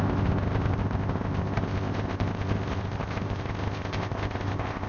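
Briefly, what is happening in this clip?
Falcon 9 first stage's nine Merlin engines during ascent: loud, steady rocket engine noise, strongest in the low range.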